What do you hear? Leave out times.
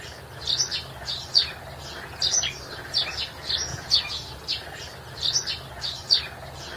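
Small birds chirping.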